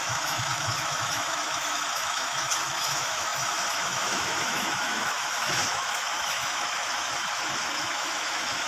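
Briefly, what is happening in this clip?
Vehicle engines running in street traffic.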